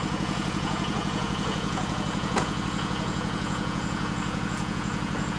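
A small engine running steadily at idle with an even, rapid pulse, and a single click about two seconds in.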